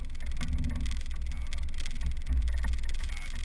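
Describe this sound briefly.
Wind buffeting the microphone of a bow-mounted camera on a moving inflatable boat, with water rushing along the hull.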